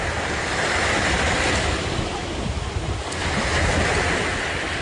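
Sea waves washing onto a sandy beach, swelling and fading twice, with wind rumbling on the microphone.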